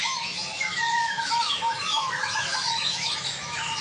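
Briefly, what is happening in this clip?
Zebra dove (perkutut) cooing in repeated short, pulsed phrases, over dense high chirping and squawking from other birds.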